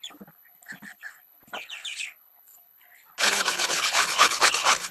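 A wire brush scrubbing stripper-softened paint off a metal fan blade in rapid back-and-forth strokes. It starts loudly about three and a half seconds in and stops about a second and a half later. Before it come a few short bird calls.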